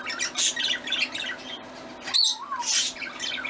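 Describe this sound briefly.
Several budgerigars chattering in a cage: quick high chirps and squawks, one after another, over a steady low hum.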